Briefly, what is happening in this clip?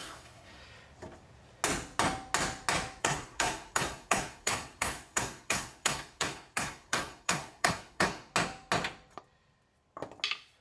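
Rubber mallet striking a 1 5/8-inch socket held over a press-in axle bearing, driving the bearing into a Ford 8.8 rear axle housing.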